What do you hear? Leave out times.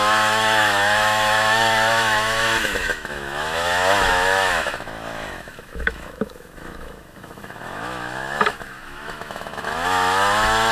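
Small two-stroke motorbike engine running under load, its pitch rising and falling again and again as the throttle is opened and eased off.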